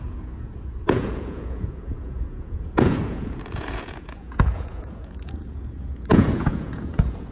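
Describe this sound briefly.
Aerial fireworks shells exploding overhead: about eight sharp bangs.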